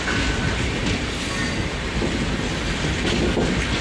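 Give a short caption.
Passenger coaches of an express mail train rolling past on the track: a steady low rumble of wheels on rails with irregular clicks over the rail joints and a few brief high-pitched squeaks from the wheels.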